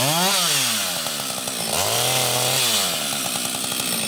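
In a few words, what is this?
chainsaw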